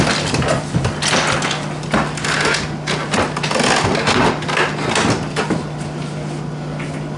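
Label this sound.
handling noise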